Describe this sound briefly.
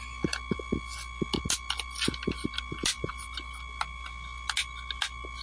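Plastic clicks and snaps as a plastic front face plate is pressed onto a pool pump's keypad and display assembly, its tabs clicking into place: an irregular scatter of sharp clicks.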